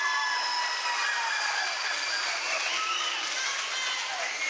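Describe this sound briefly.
Crowd cheering and applauding, with several long high whoops and shouts held over the clapping.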